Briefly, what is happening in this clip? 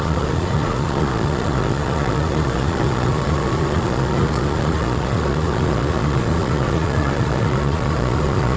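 Diesel-electric locomotive CC203 02 03 working hard up a mountain grade, its engine drone heard from the train it is hauling, with the rumble of the train underneath.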